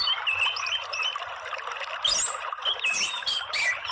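Orange-headed thrush chirping in quick, short whistled notes repeated many times, with a few higher thin sliding notes, over a steady rush of running water.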